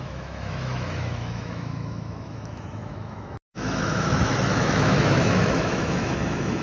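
Boeing 737-500's jet engines running, heard from a distance as a steady roar with a low hum while the airliner rolls along the runway. The sound cuts out for an instant about three seconds in, then comes back louder.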